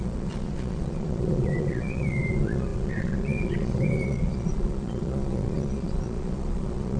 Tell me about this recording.
This recording was made by strapping my EDIROL R-09 onto the underside of a bird table with a cable tie. From there is picks up on the ceramic wind chimes that hang near the back door, the birdsong of the birds that hang out in a nearby Walnut tree and the surrounding hedges, the huge noise of planes passing on the flight path to Heathrow, some noises from vehicles on the nearby roads, a blackbird, and a general rumble of traffic. A couple of wood pigeons also sound in the recording, and there is a tapping sound, produced by the birds fetching seed off the table with their beaks.